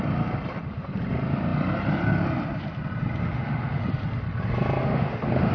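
ATV engine revving under load, its pitch rising and falling, as the quad struggles to climb out of deep water where it is stuck.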